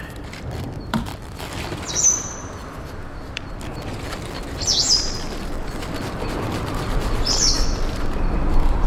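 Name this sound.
bird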